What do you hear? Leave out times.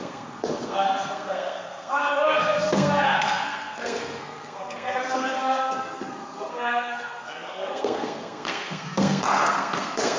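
Cricket balls knocking off a bat and landing in an indoor net hall: about six sharp knocks at irregular intervals, echoing in the large room.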